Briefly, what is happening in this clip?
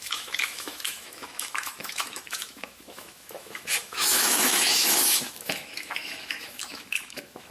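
A person eating tomato-beef instant noodles: wet chewing and small mouth clicks throughout.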